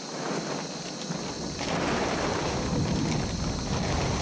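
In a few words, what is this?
tarp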